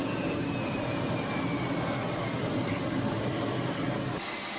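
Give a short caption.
Steady jet aircraft engine noise, cut together from several shots.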